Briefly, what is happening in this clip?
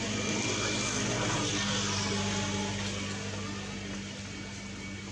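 A motor vehicle passes by.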